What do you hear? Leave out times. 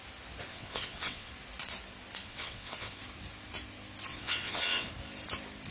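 Welding electrode holder's spring-loaded metal jaws being worked by hand, clicking and clacking shut about a dozen times at uneven intervals.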